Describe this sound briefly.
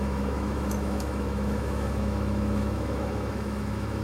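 Steady low machine hum.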